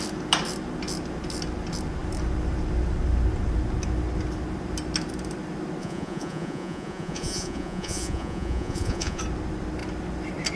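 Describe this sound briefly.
Sharp metallic clicks and clinks of a wrench and pliers on the flange bolts of a Bell & Gossett circulator pump.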